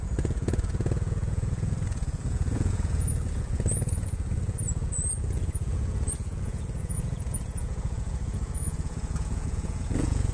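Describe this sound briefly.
Trials motorcycle riding down a rough, rocky trail, its engine running low and picking up in uneven bursts over a heavy rumble of the ride on a helmet-mounted camera. Thin, high squeals come and go throughout.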